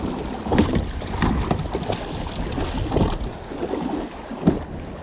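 Choppy sea water slapping irregularly against the hull of a jet ski, with gusty wind buffeting the microphone.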